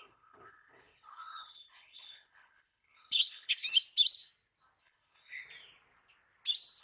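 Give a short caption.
Crimson sunbird singing.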